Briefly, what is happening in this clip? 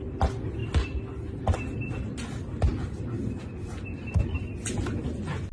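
A volleyball being knocked back and forth between a person's forearms and a golden retriever's head.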